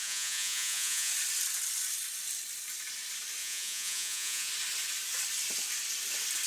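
Hornby Dublo three-rail model Bo-Bo diesel locomotive running around the track, a steady hiss from its motor and its pickup on the rails, with a few faint knocks near the end.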